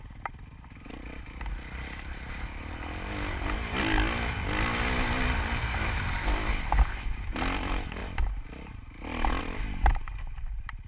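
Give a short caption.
KTM dirt bike engine revving up and down under load as it is ridden over loose rock, its pitch rising and falling with the throttle.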